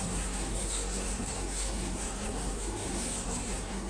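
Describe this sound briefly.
Whiteboard eraser rubbing across a whiteboard, wiping off marker writing in a run of strokes.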